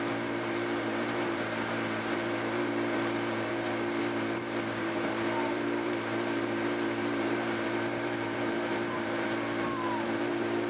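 Motorboat engine running steadily at a constant speed, a low even drone over a steady rush of noise.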